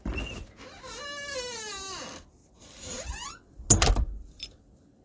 Opening and closing door